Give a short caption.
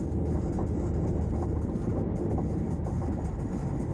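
Passenger-cabin noise of an SJ 3000 (X55) electric multiple unit running at speed.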